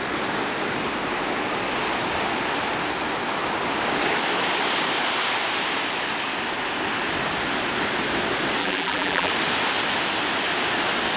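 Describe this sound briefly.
Sea surf breaking and washing around the shallows, a loud steady rush of water that swells now and then.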